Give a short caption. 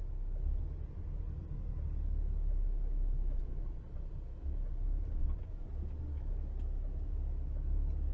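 Heavy lorry's diesel engine running, heard from inside the cab while driving, a low steady rumble. It grows louder in the later part.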